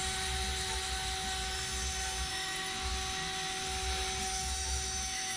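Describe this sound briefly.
CNC router spindle spinning up with a rising whine.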